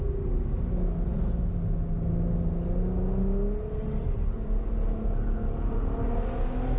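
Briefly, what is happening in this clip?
Nissan GT-R's twin-turbo V6 heard from inside the cabin while driving, its pitch climbing and falling as the throttle is opened and eased through a run of bends, over steady road rumble.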